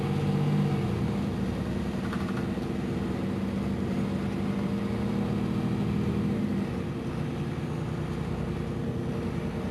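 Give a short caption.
MAN NL223 city bus's diesel engine idling steadily at a standstill.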